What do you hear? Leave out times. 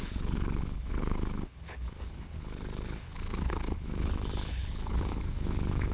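Domestic cat purring steadily, its purr pulsing in an even rhythm while it is scratched.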